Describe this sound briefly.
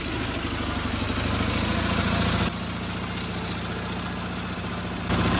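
Military sidecar motorcycle engine idling steadily.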